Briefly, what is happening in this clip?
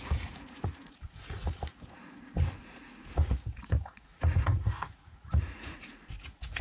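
Wooden spoon stirring a thick, wet damper dough of flour, butter and hot water in a bowl: irregular squelching scrapes with knocks of the spoon against the bowl.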